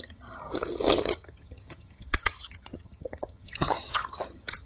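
Close-miked eating of fruit custard with banana, grapes and pistachios: wet mouth clicks and soft chewing, with two longer noisy sounds as spoonfuls are taken into the mouth, about a second in and again near four seconds.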